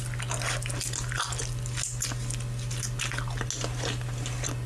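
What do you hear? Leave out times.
Close-miked bubble gum chewing: wet smacking with many scattered sharp snaps and pops of the gum.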